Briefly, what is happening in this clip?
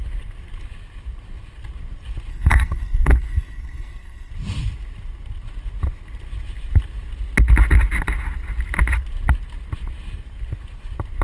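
Mountain bike rolling along a rough dirt trail, heard from a camera riding on the bike or rider: a steady low rumble with wind on the microphone, broken a few times by sharp knocks and rattles as the bike goes over bumps.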